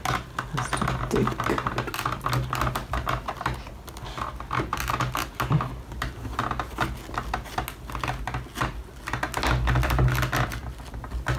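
Hands pressing a motorcycle helmet's fabric liner and plastic parts into place: an irregular run of small clicks, taps and rustles, with one sharper knock about nine and a half seconds in.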